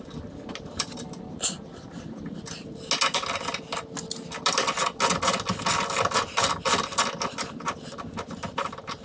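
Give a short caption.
Sped-up sound of hand tools working on a bare wheel hub while wheel studs are fitted.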